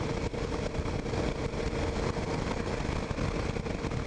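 A 2009 Kawasaki KLR 650 single-cylinder motorcycle cruising at highway speed: steady wind and road rush, with a faint steady hum from the bike running underneath.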